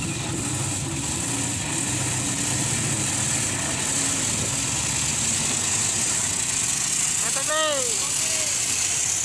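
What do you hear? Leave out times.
Heavy diesel tanker-truck engines running under load as the trucks crawl through deep mud ruts.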